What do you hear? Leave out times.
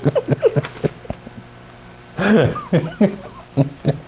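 A man and a woman laughing softly in short chuckles.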